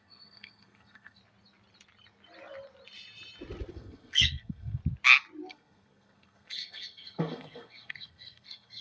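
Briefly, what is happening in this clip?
A feeding flock of ring-necked parakeets gives scattered short chirps and squawks over small clicks of beaks pecking at grain.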